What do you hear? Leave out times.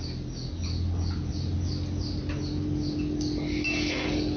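A metal spoon stirring and clinking against a glass bowl of ginataang bilo-bilo.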